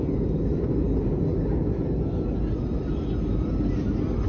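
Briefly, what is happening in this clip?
Steady, even roar inside the cabin of an Airbus A320neo in flight: engine and airflow noise, deep and unchanging.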